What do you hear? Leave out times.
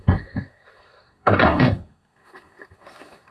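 Wooden locker lid in a boat's seat base being lifted open and its contents handled: a few separate knocks and bumps with short quiet gaps between them.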